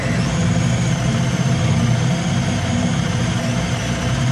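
Cordless drill turning a Forstner bit as it bores a shallow hole into plywood, the motor running steadily with a high whine.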